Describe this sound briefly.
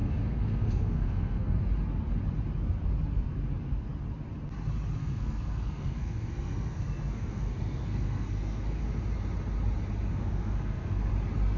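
Car driving on town streets.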